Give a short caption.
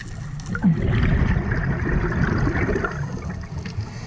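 A scuba diver breathing through a regulator, heard underwater.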